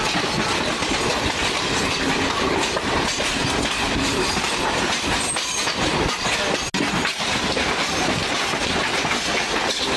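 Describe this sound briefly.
Two passenger trains running side by side on adjacent tracks, heard from an open coach doorway: a loud, steady clatter of steel wheels over the rails, with no let-up.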